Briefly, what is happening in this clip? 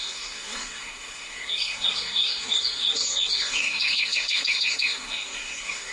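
Outdoor garden ambience: small birds singing in short repeated chirps.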